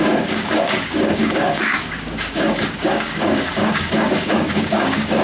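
Threaded metal plug being unscrewed by hand from a cast-iron radiator: short, uneven rubbing and scraping strokes as the rusty threads turn under a gloved hand.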